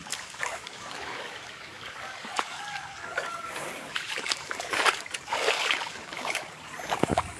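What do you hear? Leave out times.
Shallow muddy creek running.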